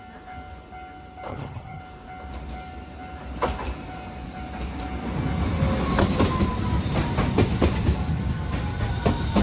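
Hiroden Green Mover APEX (5200-series) low-floor tram passing over a level crossing: its rumble builds to its loudest about five and a half seconds in, with several sharp knocks as the wheels cross the rail joints and a whine that falls in pitch as it goes by, then fades.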